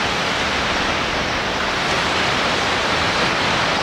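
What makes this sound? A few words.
surf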